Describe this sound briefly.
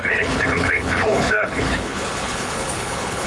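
Ride on the open top deck of a double-decker bus: a steady low rumble of the bus and road under indistinct voices.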